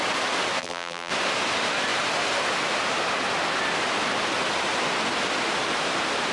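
Steady rush of the Capilano River's white water running over rocks in the canyon below.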